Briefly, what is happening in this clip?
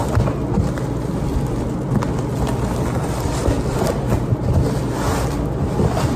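Hands working at a strapped cardboard box: scattered taps, scrapes and crinkles of cardboard and plastic wrap.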